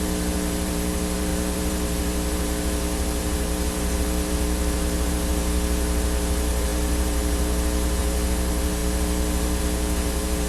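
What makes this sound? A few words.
mains hum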